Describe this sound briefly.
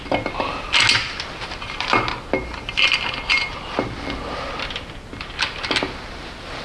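Metal hand tools and bolts clinking and clicking irregularly against the oil pump and aluminium block while the oil pump's M8 mounting bolts are run in and tightened.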